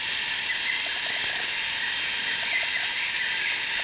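Rainforest insect chorus: a steady, dense high-pitched drone from many insects, with short runs of rapid lower pulsing every second or so and a few faint chirps over it.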